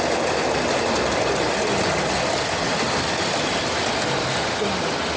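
O gauge model train, a locomotive hauling coaches, running along metal track: a steady rumble with light clicks from the wheels, slowly fading as it moves away.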